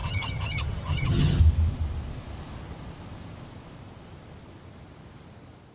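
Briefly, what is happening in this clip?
Gulls calling over steady ocean surf.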